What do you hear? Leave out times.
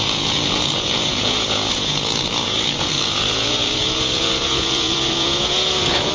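Upright grasstrack racing motorcycle's single-cylinder engine running flat out under race load, heard from on board the bike. Its pitch rises and falls again and again as the rider opens and shuts the throttle for the corners and straights.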